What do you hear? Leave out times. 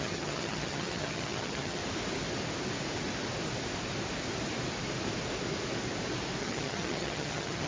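Steady rush of flowing water: an even, unbroken hiss with no changes in level.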